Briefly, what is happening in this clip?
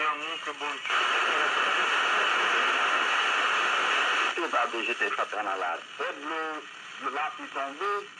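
Small portable FM subcarrier (SCA) receiver playing a talk broadcast through its speaker.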